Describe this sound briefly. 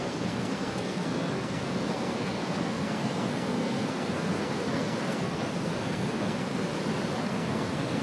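Steady, even rushing noise of Niagara's Horseshoe Falls and the rapids pouring over its brink, with no let-up.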